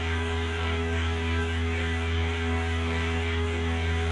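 Steady electrical mains hum with a faint hiss: the background noise of the recording's microphone chain, unchanging throughout.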